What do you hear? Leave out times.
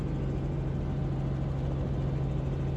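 Helicopter in flight heard from inside the cabin.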